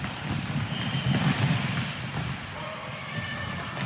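Basketballs bouncing on a hardwood gym floor while players run, a continuous patter of low thumps.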